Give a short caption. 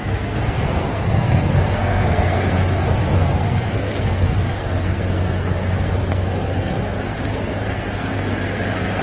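Boeing 787 airliner's Rolls-Royce Trent 1000 jet engines at takeoff power, a steady rushing roar.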